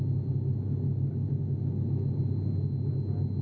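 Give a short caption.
Cabin noise of an ATR 72-600 turboprop in descent, heard from a seat beside the engine: the propeller and engine give a loud, steady, deep drone.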